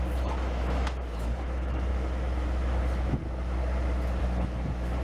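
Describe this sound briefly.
Bobcat S185 skid-steer loader's diesel engine running steadily under load while it powers the hydraulics of a 911 backhoe attachment digging. The engine's note shifts a little as the hydraulics work, with a few sharp knocks.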